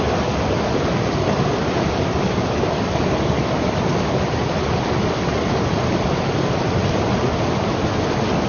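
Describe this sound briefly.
Mountain stream water rushing and splashing steadily down over rocks in a strong current, pouring over mesh bags of peanuts wedged in the flow.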